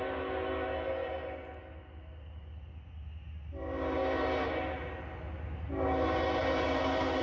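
Freight diesel locomotive's multi-note air horn sounding three long blasts, the first fading out about one and a half seconds in, the next starting about three and a half seconds in and the last about five and a half seconds in. A steady low rumble of the approaching train runs underneath.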